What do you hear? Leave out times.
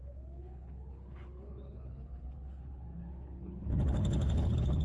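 Olectra K9 electric bus heard from inside the cabin: the drive motor's whine rises in pitch as the bus gathers speed, over a steady low hum.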